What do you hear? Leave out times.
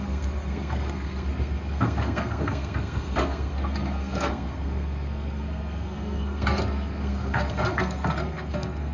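Heavy diesel earthmoving machinery (excavator and dump truck) running steadily with a low drone.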